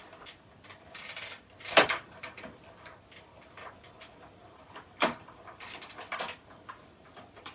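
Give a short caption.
Irregular clicks and knocks of a metal die and cutting plates being handled and run through a die-cutting machine.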